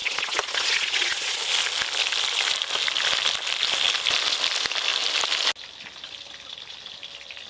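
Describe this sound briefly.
Fish pieces frying in hot mustard oil in a wok: a dense sizzle full of fine crackles and spits.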